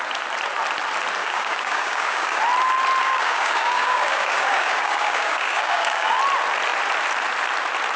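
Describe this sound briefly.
Audience in a large hall applauding steadily.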